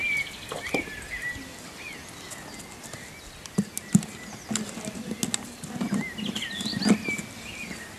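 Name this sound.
birds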